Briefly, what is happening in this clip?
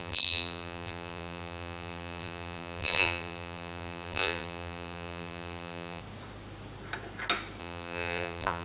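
Steel tooling pieces and a steel gate hinge clinking and knocking against each other and the cast-iron fly press bed as they are set up by hand.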